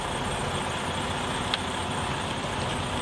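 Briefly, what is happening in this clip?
Semi-truck's diesel engine running steadily close by, with a few faint clicks along the way.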